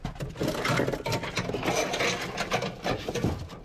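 Plastic wrapping crinkling and rustling, with irregular knocks and bumps against a wooden crate as packed parts are handled, over a low steady hum.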